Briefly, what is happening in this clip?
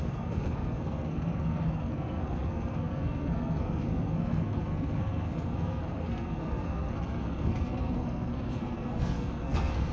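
Running noise heard inside a 2020 Isuzu Erga city bus under way: a steady diesel engine drone and road rumble, with an engine tone that comes and goes. A few short knocks or rattles are heard along the way.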